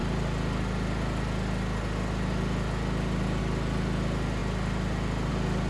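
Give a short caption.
Tractor engine running at a steady, unchanging speed.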